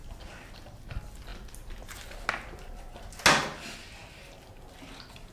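Doberman eating raw meat and chicken bone from a stainless steel bowl on a tile floor: scattered wet chewing and crunching clicks, with one loud ringing clank of the metal bowl a little before the middle.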